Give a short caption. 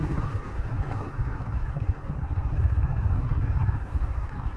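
KTM Duke 250's single-cylinder engine running at low revs while the bike is ridden slowly.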